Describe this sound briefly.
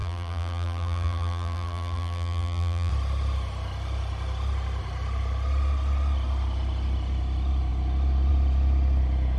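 Triumph Tiger 800 XCX's three-cylinder engine idling steadily, with a low, even hum throughout.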